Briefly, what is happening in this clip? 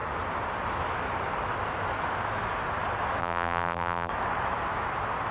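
Steady jet roar of a climbing Boeing 747-8F freighter's four GEnx-2B turbofans after takeoff, heard from a distance as it flies away, with an even, unchanging level.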